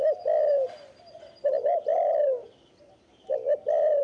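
Caged spotted dove used as a trapping decoy, cooing in four short phrases, each under a second long, with brief pauses between them.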